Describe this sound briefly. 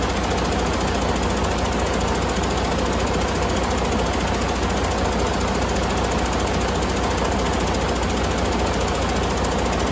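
Detroit DD15 inline-six diesel engine running steadily, a fast, even clatter that holds at one speed.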